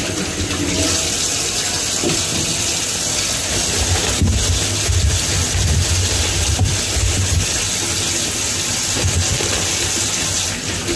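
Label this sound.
water tap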